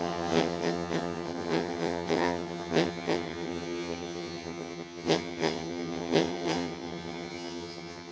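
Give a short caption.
Diesel-hauled passenger train rolling past.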